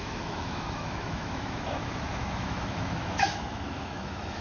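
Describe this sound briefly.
Fire engine's diesel engine running as the truck manoeuvres on the road.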